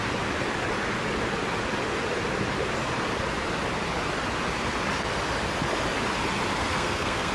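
Steady rush of flowing water from a rocky stream and waterfall, an even, unbroken noise.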